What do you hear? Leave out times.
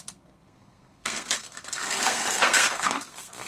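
Latex twisting balloon rubbing and creaking under the fingers as air is squeezed up into its tip to form a small bubble.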